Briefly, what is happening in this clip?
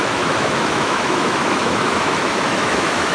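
Rushing water of a rocky stream pouring over and between boulders, a steady, even hiss.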